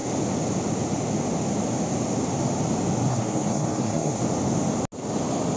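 Steady noise of heavy surf breaking on the beach, with wind. It cuts out for an instant twice, just after the start and about four and a half seconds in.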